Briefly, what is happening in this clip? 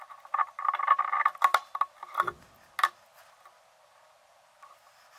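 Small handling sounds of steel knife-making tools on a cutting mat.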